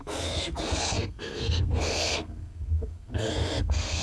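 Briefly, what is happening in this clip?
Owlets in a nest box giving raspy hissing calls in short repeated spells, with thumps and scuffling as they shuffle against the box.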